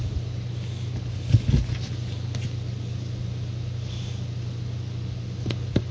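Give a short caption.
Steady low hum.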